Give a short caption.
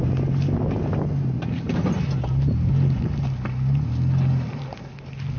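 Ford Explorer Sport Trac's 4.0-litre V6 engine working under load as the solid-axle truck crawls over a rocky mound.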